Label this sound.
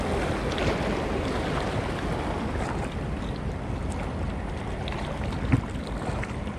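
wind and waves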